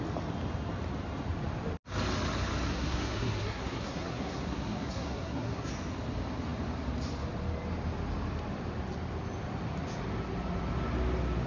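City bus diesel engines idling, a steady low rumble, with a few short high hisses of air. The sound cuts out for an instant about two seconds in.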